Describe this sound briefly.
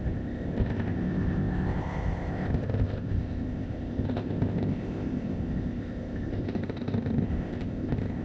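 Tuned two-stroke Vespa racing scooter engine under way, its pitch climbing as it accelerates and dropping abruptly at each gear change, several times over.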